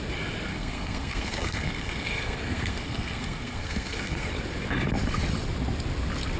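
Water washing around an inflatable raft as it is paddled, a steady low wash, with a louder bump about four and a half seconds in.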